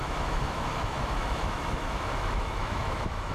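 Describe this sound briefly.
Honda CBR500R's parallel-twin engine running at a steady cruise, heard from a tank-mounted camera with heavy wind rush over the microphone.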